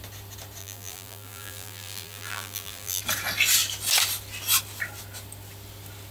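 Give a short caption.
Pencil scratching in short strokes along a steel ruler on a model glider wing's surface.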